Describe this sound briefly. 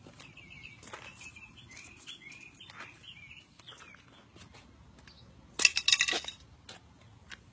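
Water poured from a cooking pot over a dented plastic car bumper, splashing and dripping onto the ground in two long stretches.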